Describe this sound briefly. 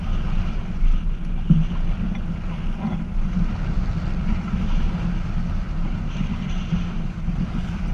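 Wind buffeting the microphone and water rushing along the hull of a Half Ton racing sailboat under sail.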